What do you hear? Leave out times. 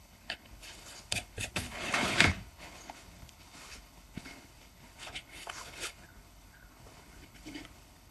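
A hand carving tool scratching and scraping on the surface of a carved cherub model, in short strokes with small clicks.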